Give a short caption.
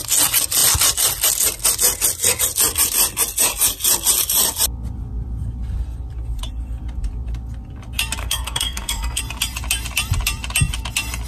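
A copper water pipe being scoured clean by hand for soldering.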